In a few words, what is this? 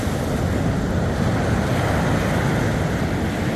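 ocean surf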